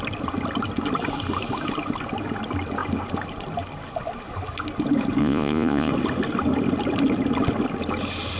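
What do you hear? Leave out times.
Scuba diver breathing through a regulator underwater.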